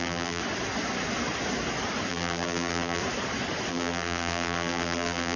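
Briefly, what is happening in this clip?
Water pouring down a dam spillway over rocks into the pool below, a steady rushing sound.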